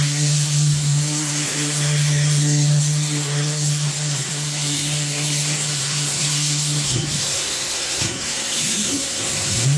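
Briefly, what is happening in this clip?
SurfPrep rectangular random-orbital sander running on a primed cabinet door: a steady motor hum with a high sanding hiss.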